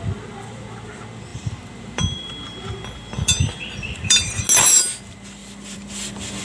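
Small metallic clinks and ticks as bolts are worked out of a scooter's CVT cover, with a short ringing clink about two seconds in and a loud metal clatter about four and a half seconds in.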